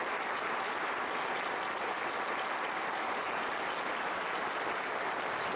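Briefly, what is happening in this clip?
A congregation applauding, a steady, unbroken clapping.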